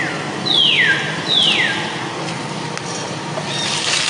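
Two high falling animal calls in quick succession, each about half a second long, over a steady outdoor background, with a faint click later on.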